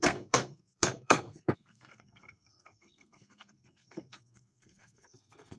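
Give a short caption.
A hammer strikes the steel spindle assembly in a quick run of about fifteen ringing blows.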